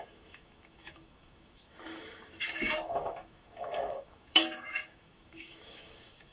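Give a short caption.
Handling noise: a leather belt and leather ferro rod holders being moved about and slid across a stone board, with soft rubbing and a few light knocks.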